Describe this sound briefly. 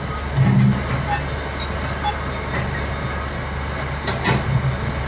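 Heavy diesel engines of a Tata Hitachi 470 excavator and dump trucks running with a steady low rumble that swells now and then as the machine works.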